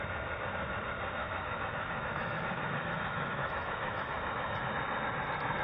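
Steady running noise of a model train, heard through a small microphone riding on a wagon the locomotive is pushing over the track: an even hiss with no beat, growing slightly louder.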